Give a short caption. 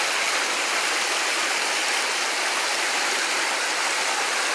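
Shallow rocky stream rushing over stones in small rapids, a steady, unbroken sound of running water.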